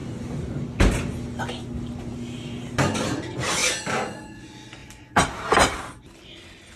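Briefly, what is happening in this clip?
Kitchen clatter.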